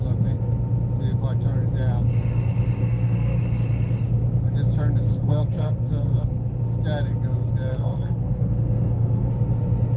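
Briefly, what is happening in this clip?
Semi truck's diesel engine and road noise heard inside the cab at highway speed: a steady low drone, with short bursts of talk coming and going over it.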